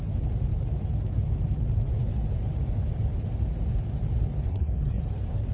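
Steady low rumble with no distinct events, heard through a home security camera's microphone, which cuts off the higher sounds.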